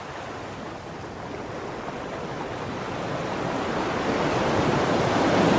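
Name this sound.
ocean waves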